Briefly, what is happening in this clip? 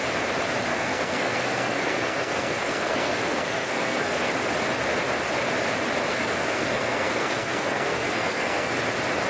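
Steady rain falling on wet paving, an even hiss of drops splashing on the hard ground.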